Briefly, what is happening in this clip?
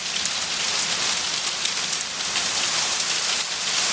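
Heavy wind-driven rain pouring down in a summer thunderstorm, a steady loud hiss.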